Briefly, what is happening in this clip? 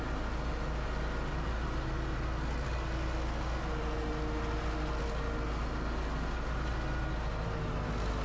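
A U650 tractor's four-cylinder diesel engine running steadily under load while pulling a disc harrow, heard from inside the cab as a continuous loud drone.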